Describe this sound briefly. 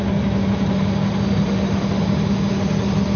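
Caterpillar C13 ACERT diesel engine of a 2009 NABI 40-foot transit bus, heard from the rear seats inside the bus, running with a steady low hum.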